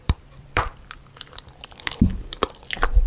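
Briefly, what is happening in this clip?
Close-up chewing and crunching of a mouthful of white chalky clay, with irregular gritty crunches and clicks.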